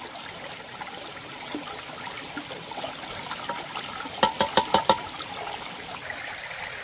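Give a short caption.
Shallow stream trickling and babbling over rocks, steady throughout.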